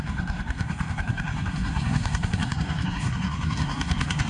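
Two-wheel tractor's single-cylinder diesel engine running steadily under load while plowing, a fast even chugging.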